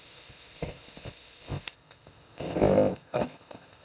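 A few soft clicks and knocks, one sharper click just before the midpoint, and a short, louder rustling burst about three seconds in.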